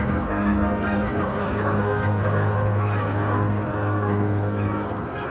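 A flock of geese honking and calling together in a dense overlapping chorus, over a steady high-pitched insect trill with regular chirps; the whole fades a little near the end.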